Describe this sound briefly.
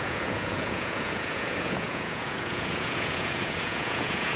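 Fishing boat's engine running steadily under way, mixed with the splash of spray against the hull and wind on the microphone in a rough, rainy sea.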